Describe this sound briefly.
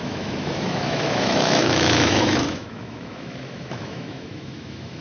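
Vintage racing motorcycles passing close by at speed, the engine note falling in pitch as the first one goes by.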